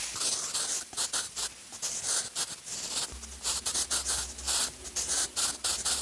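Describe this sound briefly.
Soft scratching of a Staedtler Mars Lumograph Jumbo 8B graphite pencil on notebook paper: a quick run of short strokes as Korean cursive letters are written.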